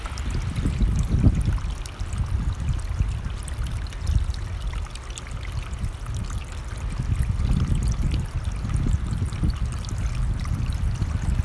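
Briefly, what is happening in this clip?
Running stream flowing steadily.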